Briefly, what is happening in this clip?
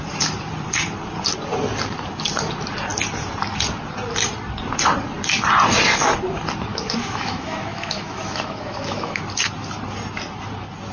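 Close-miked chewing and biting of puri scooped with ghugni (yellow pea curry): a dense run of small sharp mouth clicks and wet smacks.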